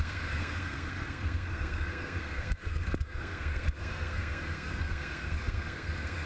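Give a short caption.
Dirt bike engine running as it rides a gravel trail, heard from a helmet-mounted camera with a heavy low rumble.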